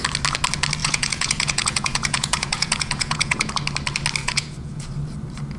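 Rapid, evenly spaced clicking, about nine clicks a second, which stops about three-quarters of the way through.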